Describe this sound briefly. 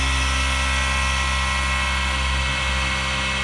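Syil X5 CNC milling machine's spindle running with an end mill cutting metal: a steady whine made of several fixed tones over a hiss.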